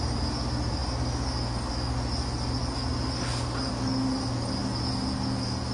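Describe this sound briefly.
Steady high-pitched insect trill, unbroken throughout, over a low steady hum.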